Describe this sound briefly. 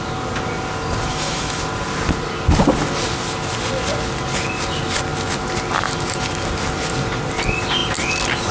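Small brass-and-steel nightlatch bolt parts clicking and clinking as they are handled, rubbed with a cloth rag and set down on the workbench.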